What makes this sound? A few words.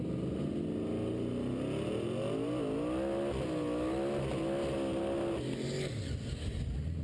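car engine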